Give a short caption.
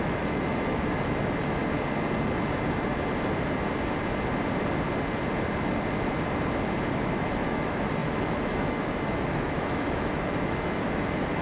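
Steady wind rush and motor drone heard from a camera aboard a small aircraft in flight.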